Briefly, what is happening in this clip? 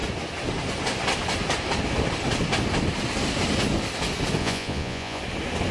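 Passenger train's wheels running over the rails at speed: a steady rumble with the clickety-clack of wheel sets striking rail joints, heard from an open carriage window.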